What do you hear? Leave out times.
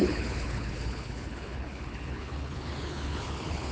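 Street traffic noise.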